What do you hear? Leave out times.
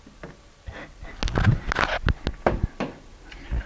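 Whippet's claws clicking and tapping on a wooden floor as it paws at a beetle.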